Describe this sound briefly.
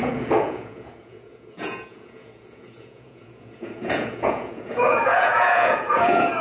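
Metal kettles clinking and knocking as they are hung up and set down on a wooden wall shelf.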